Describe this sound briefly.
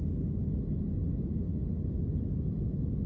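Jet airliner's engines and airflow heard from inside the cabin during the initial climb after takeoff: a loud, steady, low roar.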